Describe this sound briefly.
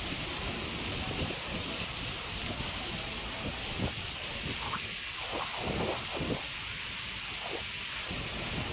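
Heavy rain pouring down, a dense steady hiss with wind on the microphone.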